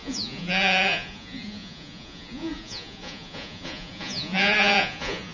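Two bleats from a farm animal, about four seconds apart, each about half a second long and quavering. Between them come a few short, high, falling chirps from small birds.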